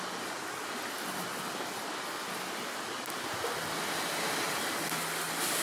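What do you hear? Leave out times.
A person blowing into a bundle of dry grass and down around a smouldering bow-drill ember to coax it into flame.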